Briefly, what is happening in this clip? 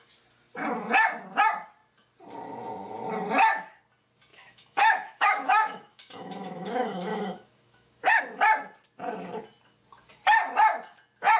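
Small dog barking in quick runs of three or four high yaps, again and again, with longer low growls in between.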